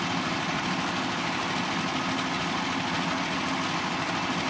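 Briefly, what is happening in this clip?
Portable band sawmill's engine running steadily at a constant pitch.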